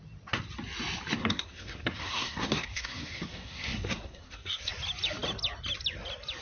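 Scattered light knocks and clinks of hand work on the well's pump and engine mounting, with a bird chirping a quick run of short notes a little past the middle.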